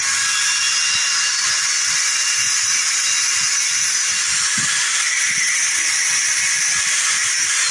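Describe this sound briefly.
Electric angle grinder running at full speed with a steady whine, grinding down the upper face of a sewing machine's reverse-feed cam so that the reverse stitch becomes as long as the forward one; rough scraping comes and goes as the metal is pressed to the disc.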